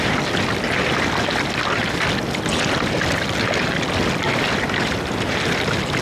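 Hands squishing and turning raw chicken pieces in a wet yogurt-and-spice marinade in a large metal pot: irregular soft wet squelches and small clicks.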